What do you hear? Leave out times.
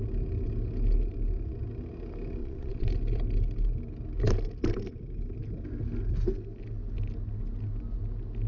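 Mountain bike with knobby tyres rolling over pavement: a steady low rumble with several sharp knocks and rattles from bumps in the surface.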